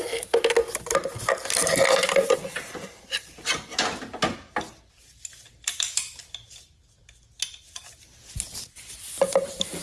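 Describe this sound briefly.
Hand tools and gloved hands working on a hose clamp and coolant hose: locking pliers and pliers clicking and clinking against metal, with rubbing and scraping.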